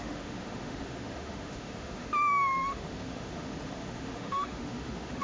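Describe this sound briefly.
A three-day-old kitten mewing: four short, thin high-pitched cries.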